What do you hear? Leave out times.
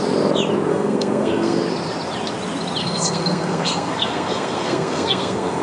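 Small runabout boat's engine idling at low speed as the boat creeps in.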